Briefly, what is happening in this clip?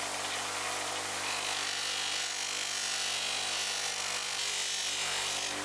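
Bench buffer running steadily with a stitched cloth buffing wheel spinning at speed.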